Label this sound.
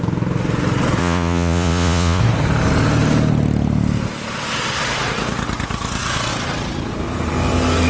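motorcycle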